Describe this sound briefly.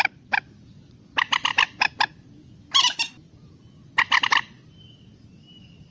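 Common moorhen calling: runs of rapid clucking notes, two to seven notes to a run.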